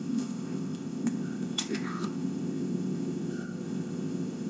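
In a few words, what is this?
spoon and bowl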